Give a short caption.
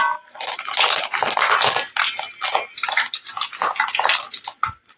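Batter-coated young banana leaf deep-frying in hot oil in a wok over low heat, sizzling and crackling with quick pops, with occasional scrapes and taps of a metal spatula against the wok.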